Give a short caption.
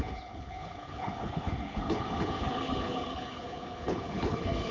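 Two Nishitetsu two-car electric local trains, one after the other.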